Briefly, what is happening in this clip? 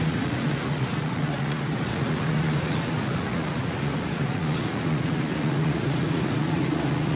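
Steady low hum of distant road traffic.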